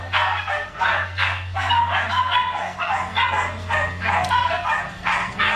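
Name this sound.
dog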